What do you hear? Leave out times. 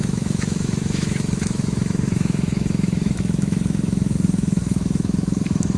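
A small engine running steadily, a constant low drone with a fast even pulse.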